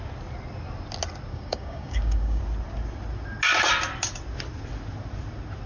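Metal-on-metal clicks and a short clatter, loudest about three and a half seconds in, as a brake caliper is handled and fitted over a new drilled and slotted brake rotor.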